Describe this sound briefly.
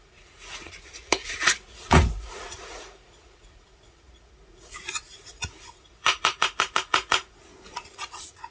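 Hands handling a vegetable-tanned leather card wallet and a card.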